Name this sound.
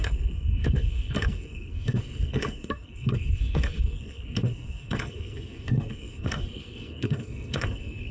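oil pump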